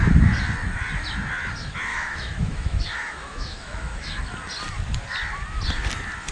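Crows cawing repeatedly, with another bird giving short high calls in a steady series about every half second. Under them runs a low rumble on the microphone that swells near the start and again near the end.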